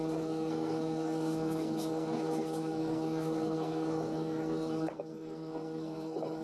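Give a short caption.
A steady machine hum, several pitches held level, with a few sharp clicks.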